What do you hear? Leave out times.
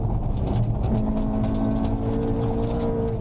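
Honda Civic rally car's engine heard from inside the cabin, pulling hard through the gears.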